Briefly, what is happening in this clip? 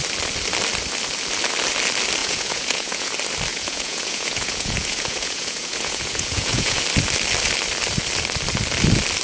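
Steady rain.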